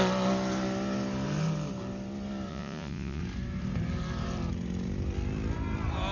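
Side-by-side UTV engine running loud as it passes close by, then fading and dropping in pitch as it pulls away, leaving a quieter engine drone from vehicles on the dune. Voices come in near the end.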